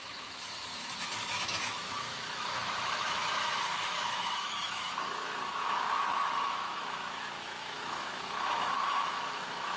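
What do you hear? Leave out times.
Cordless angle grinder cutting through steel stock: the motor runs continuously while the wheel grinds the metal, the cutting noise swelling and easing as the wheel bites.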